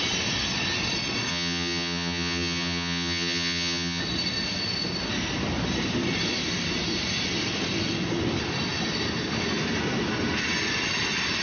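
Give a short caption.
Freight cars of a manifest train rolling past on steel rails: a steady rumble and clatter of wheels, with high-pitched wheel squeal ringing over it the whole time.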